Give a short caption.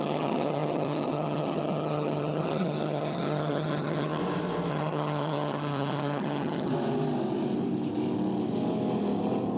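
Several K-class racing boats' engines running hard in a pack. Their overlapping tones rise and fall as the boats pass.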